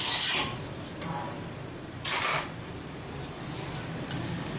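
Plastic cling film crackling as it is pulled and pressed over a glass bowl, in two short bursts: one right at the start and one a little after two seconds in.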